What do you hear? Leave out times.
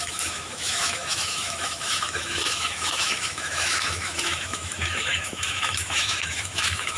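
Footsteps rustling and crunching through grass and undergrowth on a walk along an overgrown path, with scattered sharp clicks and ticks over a faint steady high hum.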